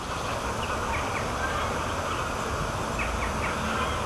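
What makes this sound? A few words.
bird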